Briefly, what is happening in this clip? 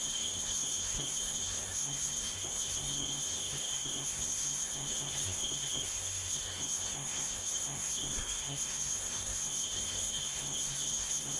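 Steady night chorus of insects trilling at a high pitch over background hiss.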